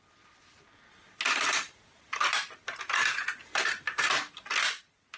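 About six short rattling clatters in quick succession, starting about a second in: hands handling the opened Pioneer double cassette deck's mechanism.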